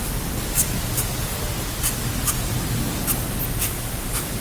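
Tip of a Staedtler white metallic pen dabbing and stroking small accents onto card: a series of faint, irregular short taps and scratches.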